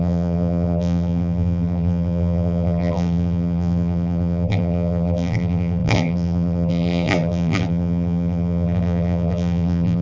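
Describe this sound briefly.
A small metal tin being handled.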